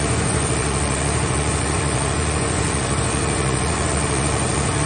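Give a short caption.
Hydraulic scrap-handling machinery running with a steady drone as a grapple lowers a wrecked car into a scrap car baler's press box.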